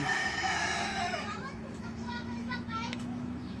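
A rooster crowing once: one long call of about a second and a half that drops off at the end.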